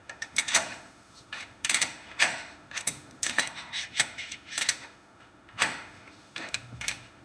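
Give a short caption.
Hand wrench turning a steel bolt on an oil catch can mounting bracket, making quick metallic ratcheting clicks. The clicks come in three bursts.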